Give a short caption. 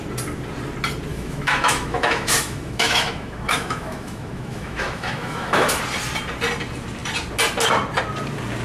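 Steel rebar being bent by hand with a pipe lever on a nailed wooden jig: irregular metallic clinks and clanks as the bars and pipe knock against each other and the nails.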